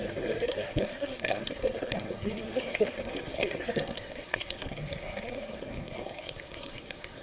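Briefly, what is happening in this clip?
Muffled underwater sound of moving water, heard with the microphone submerged, with many faint crackling clicks.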